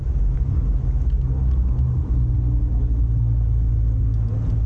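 Loud, steady low rumble, with a faint hum in the middle.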